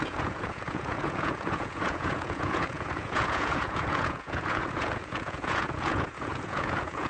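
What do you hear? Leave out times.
Wind and road noise heard from inside a vehicle moving at highway speed with its side window open.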